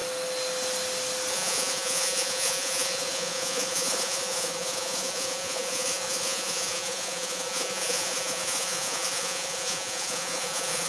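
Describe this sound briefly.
Vacuum cleaner running steadily with a constant whine, its hose worked along a window and grille.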